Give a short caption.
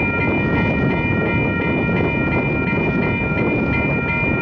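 Approaching diesel freight train's air horn sounding a steady chord of several notes, unbroken, over the low rumble of the train.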